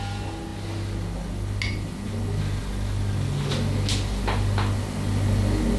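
A few faint, light clicks of a metal bar spoon touching the glass honey jar and steel shaker while honey is spooned out, over a low steady hum.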